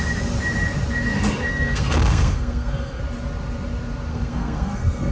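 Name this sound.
tram door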